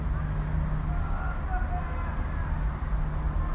Gravias, Ag. Paraskevi, Greece - Deree Campus, outside of Chapel
Recording of campus for course project. Sound is unedited except for fade in and fade out.